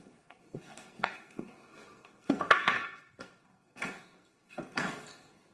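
Several sharp clattering knocks of a wooden board on a concrete floor as the powered wheelchair's knobby drive tyre strikes it and climbs over it, the loudest group about two and a half to three seconds in.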